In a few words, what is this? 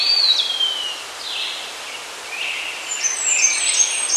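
bird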